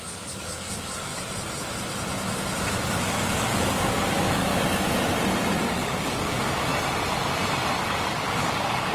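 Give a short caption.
EF64 1000-series electric locomotive and a long train of container wagons passing, the wheels running steadily over the rails.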